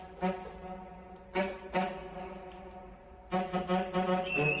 Straße des 17. Juni, Großer Stern, Berlin, Deutschland - Berlin; vor dem Tunnel zur Siegessäule
Vor dem Tunnel kommen Altsax und Tenorsax zum Spiel